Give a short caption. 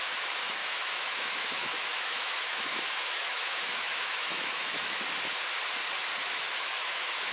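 Steady, even rushing hiss.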